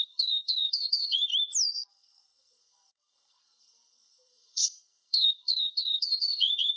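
Male yellow-bellied seedeater (baiano) singing: a quick run of about nine down-slurred whistled notes ending in a rising upslur, given twice, each phrase about two seconds long with a short sharp note just before it.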